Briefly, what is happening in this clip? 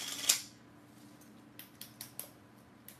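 Electric tobacco grinder spinning up with a rising whine and running, its blades grinding a piece of chalk with acrylic powder in the clear chamber.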